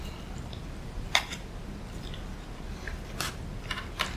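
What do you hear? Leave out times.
Chopsticks tossing thick udon noodles with egg and dashi soy sauce in a plastic takeout bowl: irregular light clicks and scrapes of the chopsticks against the plastic.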